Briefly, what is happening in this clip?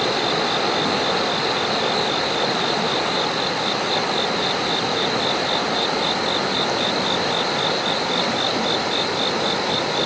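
Insects calling in a continuous chorus.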